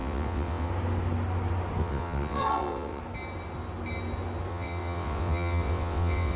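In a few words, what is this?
diesel train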